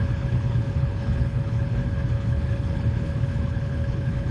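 Steady cabin noise of a McDonnell Douglas MD-90 airliner climbing after takeoff: a low rumble of airflow and its rear-mounted jet engines, with a steady hum running under it.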